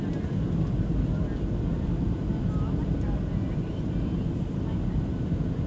Airplane, Orlando Airport
Airplane...about to lift off from Orlando.